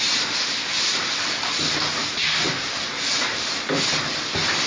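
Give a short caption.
A cloth wiping a chalkboard in repeated back-and-forth strokes, a dry scrubbing rub.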